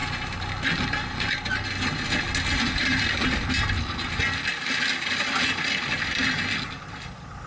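Kubota M6040SU tractor's diesel engine running as it pulls a disc harrow through dry ground and brush, with frequent crackling and snapping from the discs and the breaking stalks. The sound grows quieter near the end as the tractor moves away.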